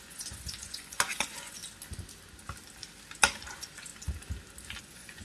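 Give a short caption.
Kitchen utensils at work: a saucepan lid lifted and a metal spoon clinking and knocking against the pan and a roasting tin as parboiled potatoes are lifted out and set down in the tin, in scattered clicks.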